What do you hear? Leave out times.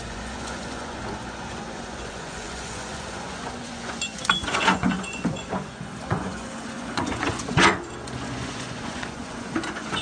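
Caterpillar E120B hydraulic excavator running steadily at close range.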